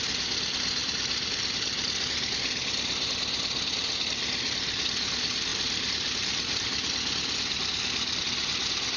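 F4U-1D Corsair's Pratt & Whitney R-2800 18-cylinder radial engine idling steadily, propeller turning.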